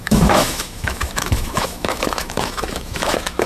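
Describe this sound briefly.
Cardboard trading-card hobby box being torn open and handled: irregular crinkling, tearing and knocks as the flaps are pulled and the small boxed packs inside are taken out.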